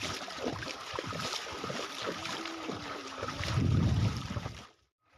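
Wind buffeting the phone's microphone over the wash of shallow river water, with a strong gust about three and a half seconds in. The sound cuts out abruptly for half a second near the end.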